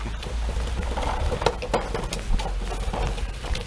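A child's feet and a plastic ride-on toy crunching and knocking over a thin layer of fresh snow in scattered short steps, over a low, steady rumble.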